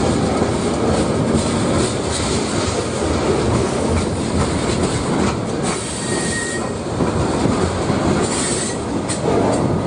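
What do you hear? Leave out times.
Norfolk Southern manifest freight train's cars rolling past at close range: a steady rumble and clatter of steel wheels on the rails, with brief high wheel squeals now and then.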